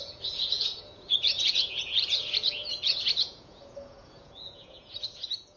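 Small birds chirping in quick runs of short, high notes, thinning to a few fainter chirps over the last couple of seconds.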